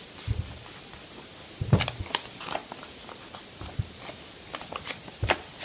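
A sheet of A4 office paper rustling and crackling in irregular short crinkles as it is folded in half and creased by hand, with a few soft knocks.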